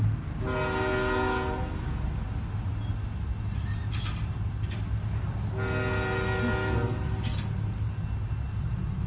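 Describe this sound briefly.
Diesel locomotive air horn on a Union Pacific GE Evolution-series locomotive, a chord sounding the long-long-short-long grade-crossing signal.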